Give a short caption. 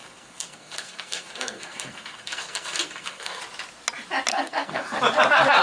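A folded paper medicine insert rustling and crinkling as it is unfolded.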